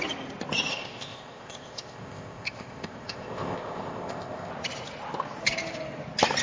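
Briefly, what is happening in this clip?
Tennis rally on a hard court.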